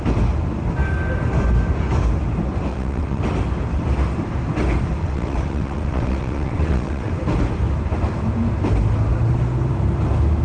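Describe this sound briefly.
Kanto Railway KiHa 2400 series diesel railcar running along the line, heard from inside the car: a steady rumble of engine and wheels with clicks as the wheels pass rail joints.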